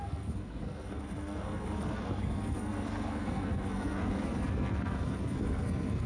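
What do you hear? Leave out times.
Helicopter flying low overhead.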